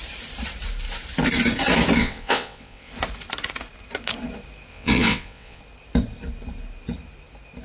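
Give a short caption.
A cloth wiping and scrubbing on a stainless-steel sink drainer, a low steady rubbing, with a few sharp knocks against the metal.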